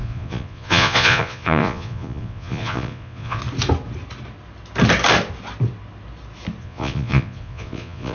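A deck of oracle cards being shuffled by hand: several bursts of crisp card flicking and rustling, the loudest about half a second in and near one and a half seconds in, with more around the middle and near the end.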